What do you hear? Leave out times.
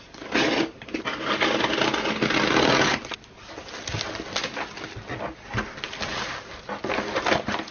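Cardboard box being opened by hand.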